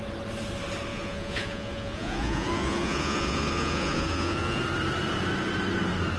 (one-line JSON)
{"title": "Neuflize - Eboueurs", "date": "2017-07-05 18:14:00", "description": "Le lundi matin vers 6h30, c'est le ramassage des ordures.", "latitude": "49.41", "longitude": "4.30", "altitude": "82", "timezone": "Europe/Paris"}